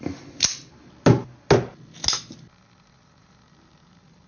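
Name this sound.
metal clicks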